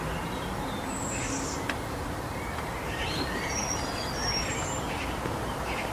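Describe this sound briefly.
Birds chirping and calling outdoors.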